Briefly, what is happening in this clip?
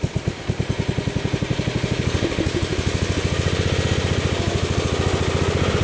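Economy Power King garden tractor engine started.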